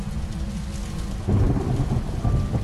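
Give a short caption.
Rain-and-thunder ambience.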